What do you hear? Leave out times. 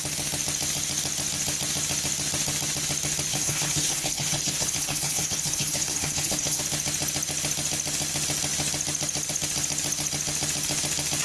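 Stuart S50 single-cylinder model mill engine running fast and steadily on compressed air, its exhaust beats too quick to count over a steady hiss of escaping air, with light mechanical clatter and a low steady hum underneath.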